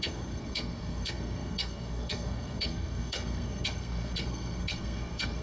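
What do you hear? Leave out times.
Quartz alarm clock ticking steadily, an even run of sharp ticks.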